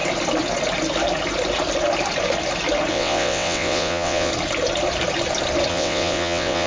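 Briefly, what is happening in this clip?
Water running steadily from a pipe outlet into a fish tank: the warm-water return from a rocket-stove water heater, circulating by thermosiphon without a pump.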